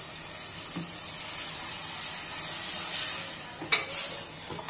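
Mutton and onion-tomato masala sizzling in a pressure cooker over a gas flame while it is stirred with a wooden spoon. The sizzle swells as a glass of water is poured onto the hot masala, and the spoon knocks against the pot a couple of times near the end.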